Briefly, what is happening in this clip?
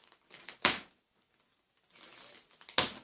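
A plastic mailer bag being handled and pulled open by hand: crinkling, rustling plastic in bursts.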